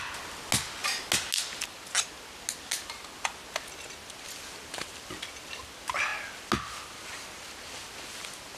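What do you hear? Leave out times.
Hatchet splitting small logs into quarters on a wooden chopping block for firewood: a series of sharp chops at irregular spacing, some in quick runs of two or three, with pauses between.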